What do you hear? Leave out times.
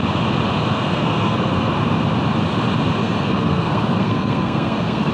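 Steady, unbroken wash of ocean surf and wind, with no eagle calls.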